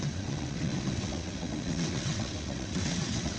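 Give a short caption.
CSX freight train rolling past, a steady loud rumble of cars on the rails with the clickety-clack of wheels over rail joints.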